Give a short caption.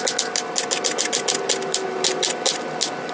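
Kitchen knife chopping onion on a wooden cutting board, a run of quick sharp taps.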